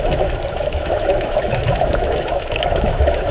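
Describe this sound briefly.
Underwater ambience heard through a GoPro's waterproof housing: muffled gurgling and trickling water noise with scattered faint clicks.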